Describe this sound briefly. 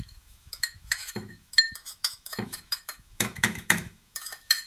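A metal spoon clinks and scrapes against a small ceramic bowl, many short ringing taps, as homemade dishwasher paste of baking soda, salt and lemon is scooped into the detergent compartment.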